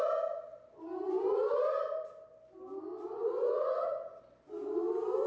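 A group of singers doing a vocal warm-up, their voices sliding up in pitch together and holding the top note, four times in a row, about one every second and a half.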